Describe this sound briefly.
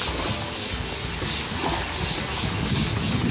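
Steady rush of water pouring from an outfall pipe into a pond.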